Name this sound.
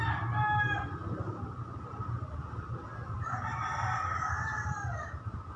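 rooster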